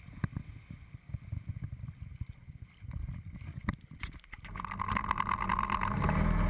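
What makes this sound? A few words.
outboard motor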